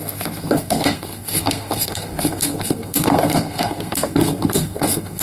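Insulated screwdriver tightening a terminal screw on a plastic double socket: a string of small, irregular clicks and scrapes as the screw turns and the socket is handled.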